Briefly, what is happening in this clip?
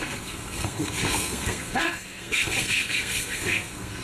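Puppies playing roughly.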